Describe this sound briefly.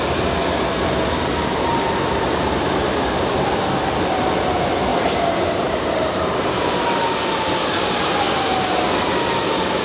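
Frota F metro train running and slowing into a station, with steady rumbling and several falling whines as it brakes.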